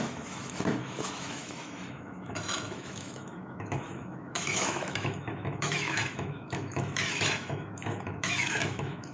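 Spatula stirring and scraping semolina pudding cooking in milk in a metal kadai, in repeated strokes from about four and a half seconds in, with a few sharp metal clinks near the start.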